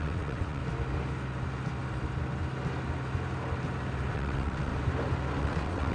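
Steady low engine rumble of a heavy vehicle running without change.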